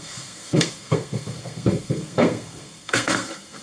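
A run of irregular knocks and scrapes as an electric kettle is handled on its base and its switch is fumbled at, starting about a second in.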